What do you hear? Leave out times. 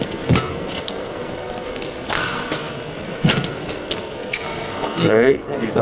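Badminton rally: about a dozen sharp racket strikes on a feather shuttlecock at an irregular pace, with brief shoe squeaks on the court, over a steady arena crowd murmur.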